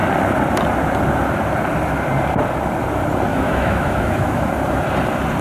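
Steady jet engine noise from an Airbus A320-232, whose engines are IAE V2500s, as it rolls out on the runway after landing. There is a single sharp click about two and a half seconds in.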